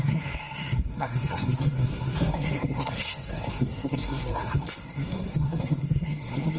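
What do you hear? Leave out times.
A high, thin chirp repeating evenly throughout, insect-like, over a steady low rumble with scattered clicks.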